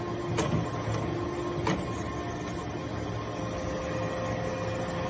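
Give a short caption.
Hydraulic metal-chip briquetting press running as its ram compresses swarf: a steady hum with a whine from the hydraulic pump that fades and returns.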